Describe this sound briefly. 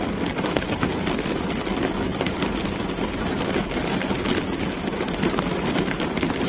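Steady light rain falling on a car's roof, windscreen and bonnet, heard from inside the car.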